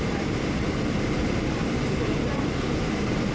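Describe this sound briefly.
Steady cabin hum heard inside a NABI 40-foot low-floor diesel transit bus that is idling while stopped.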